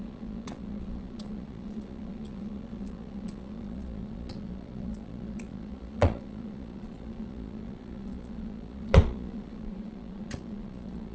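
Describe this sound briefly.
Kitchen knife slicing raw pork loin on a cutting board: scattered light clicks of the blade with a few sharp knocks against the board, over a steady hum.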